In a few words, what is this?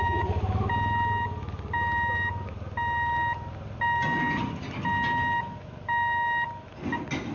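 level-crossing alarm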